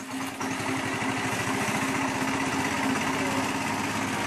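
Honda 8 HP single-cylinder four-stroke engine, warm and just started, running on gasoline alone with its HHO hydrogen feed shut off. It picks up to a steady, even-firing run about half a second in.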